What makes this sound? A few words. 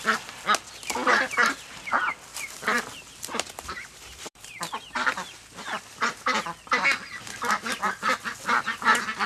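waterfowl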